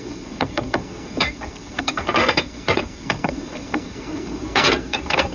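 Dishes and pans clinking and clattering as they are washed at a kitchen sink, in a string of irregular sharp knocks.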